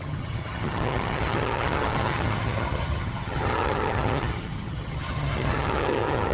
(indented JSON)
{
  "title": "Wanli Dist., New Taipei City - sound of the waves",
  "date": "2016-08-04 10:50:00",
  "description": "sound of the waves, At the beach\nZoom H2n MS+XY +Sptial Audio",
  "latitude": "25.18",
  "longitude": "121.69",
  "altitude": "60",
  "timezone": "Asia/Taipei"
}